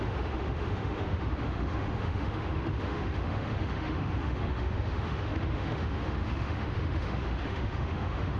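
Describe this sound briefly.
Loaded tank cars of a long freight train rolling steadily past: a continuous, even rumble of steel wheels on rail.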